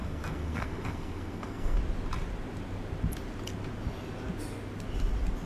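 Scattered light clicks from someone working a computer at a desk, over a low steady hum, with a couple of soft thumps about two seconds in and again past five seconds.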